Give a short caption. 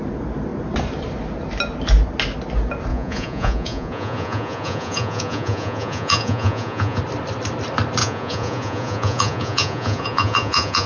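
Silicone spatula stirring a ground pork and green onion mixture in a glass bowl, with sharp clicks and scrapes of the spatula against the glass.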